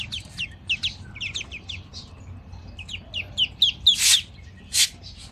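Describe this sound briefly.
Newly hatched ducklings peeping: many short, high-pitched chirps in quick runs.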